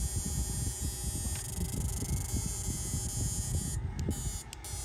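Homemade 12 V electrofishing inverter with 24 MOSFETs and an E65 transformer running on test: a strong, rough electrical buzz with a high whine over it. About four seconds in the high whine cuts in and out in short gaps.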